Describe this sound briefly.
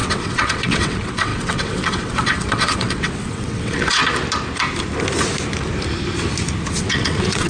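Hands working the wiring and small plastic connectors in a treadmill's open motor compartment: many scattered light clicks and rustles.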